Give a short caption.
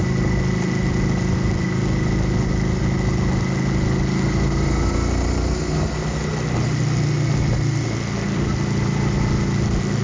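Kawasaki Vulcan 900 Classic SE's V-twin engine running steadily with the bike under way, over a ragged wind rumble.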